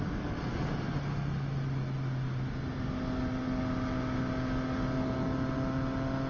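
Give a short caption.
Triumph Street Triple 765 RS inline-three engine with a Yoshimura exhaust, running at a steady road speed under wind rush.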